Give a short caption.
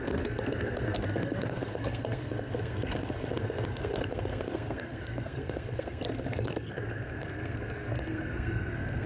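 Golf cart driving along a road: a steady running noise with frequent small rattles and clicks.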